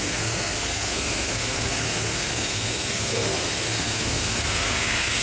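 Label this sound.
forging hammer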